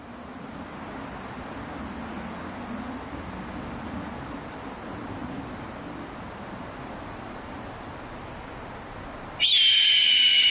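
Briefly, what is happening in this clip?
Insects chirping in a steady, even rhythm over faint outdoor ambience.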